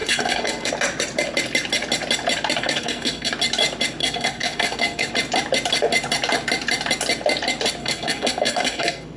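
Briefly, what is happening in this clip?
Eggs and heavy cream being beaten in a stainless steel mixing bowl.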